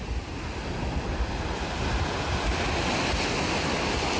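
Small waves breaking steadily on a sandy shore, with wind buffeting the microphone in low gusts.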